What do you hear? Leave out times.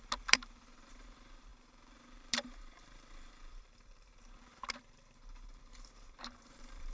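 KTM dirt bike engine running at low revs on a rough forest trail, with repeated sharp knocks and clatter as the bike jolts over the ground.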